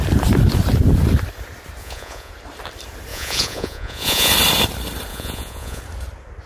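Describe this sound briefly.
A few sharp clicks of a lighter.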